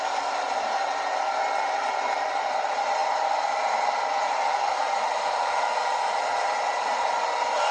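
M113A1 armoured personnel carrier's Detroit Diesel 6V53 engine and tracks running steadily as it drives, heard from on board: a steady hum with a hiss over it, a little louder near the end.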